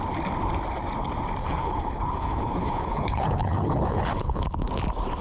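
Water rushing and splashing against a surfboard as it moves through the sea, heard close up from a board-level action camera, with wind buffeting the microphone. A run of splashes comes about three seconds in.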